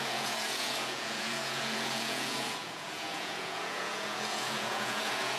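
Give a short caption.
Dirt-track hobby stock race cars running laps at speed.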